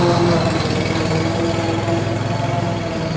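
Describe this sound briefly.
Briggs & Stratton four-stroke mower engine running steadily, growing quieter as the mower drives away.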